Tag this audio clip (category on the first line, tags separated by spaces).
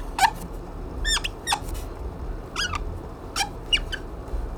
Sound effects > Objects / House appliances
Blue-brand dry-erase-marker marker dry-erase foley squeak dry erase Blue-Snowball